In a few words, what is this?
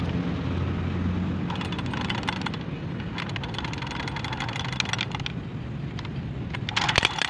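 hand tools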